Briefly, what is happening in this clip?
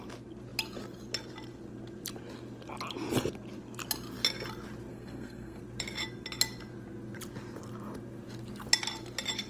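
Close-miked chewing and crunching of frosted corn flakes softened in milk, in scattered crisp crunches with pauses between mouthfuls. Now and then there is a short clink of a metal spoon against the bowl.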